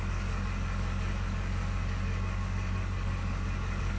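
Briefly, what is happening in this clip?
A 2002 LB7 Duramax 6.6-litre V8 turbodiesel idles steadily, driving a PSC high-output power steering pump.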